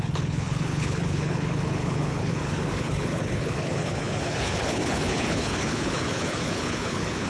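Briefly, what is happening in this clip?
Sea surf washing in against a seawall.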